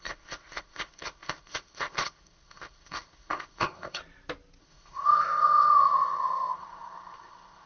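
Tarot cards being shuffled by hand: a quick run of light card clicks, about five a second, for the first two seconds, then a single sharper tap near four seconds in. A held tone follows, sliding slightly down in pitch for about two seconds.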